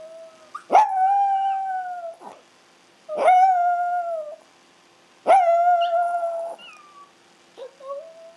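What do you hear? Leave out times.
Chihuahuas howling.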